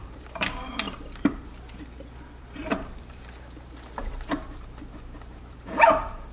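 Torque converter being worked by hand onto an automatic transmission's input shaft: scattered light metal clicks and knocks. Several short vocal sounds cut in, the loudest two near the end.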